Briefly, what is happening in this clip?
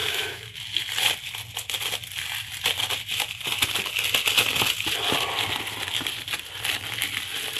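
Plastic wrap being picked and peeled off a Blu-ray case in small pieces, crinkling and crackling irregularly.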